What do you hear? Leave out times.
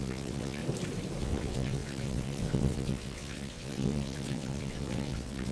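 Thunderstorm.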